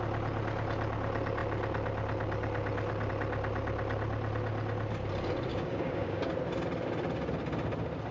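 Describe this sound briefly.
Gardner 4LK four-cylinder diesel engine in a Land Rover Series IIA running steadily as the vehicle is driven.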